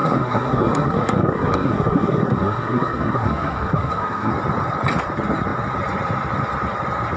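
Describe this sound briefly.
Steady road noise from a moving vehicle: engine and tyres running evenly, with a constant thin whine over the rumble.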